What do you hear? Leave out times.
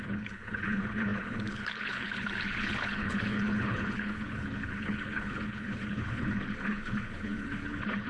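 Water rushing and splashing along the hull of a WindRider Rave trimaran under sail, with spray striking the boat-mounted camera and wind on the microphone. A steady low hum runs underneath.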